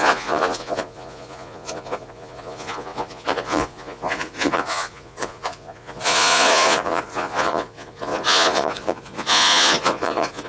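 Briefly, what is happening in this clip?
Hands assembling a soldering station's stand and metal base plate: scattered clicks, rubs and scrapes of metal and plastic parts.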